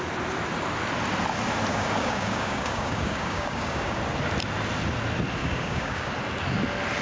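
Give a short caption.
City street traffic: a steady noise of cars and other motor vehicles passing along the road.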